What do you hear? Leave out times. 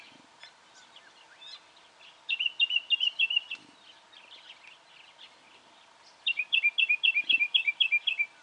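Black honeyeater singing.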